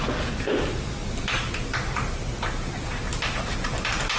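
A handful of light, irregular clicks and taps of small metal parts on a ZF 5HP24 transmission valve body, as the alignment pins are worked out of it. The sharpest click comes about a second in.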